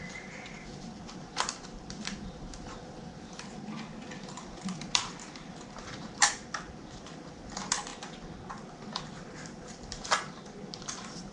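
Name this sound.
packaging handling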